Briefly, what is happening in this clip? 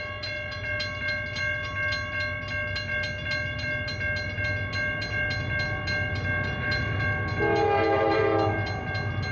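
Norfolk Southern freight locomotive's air horn sounding for the crossing: three long blasts.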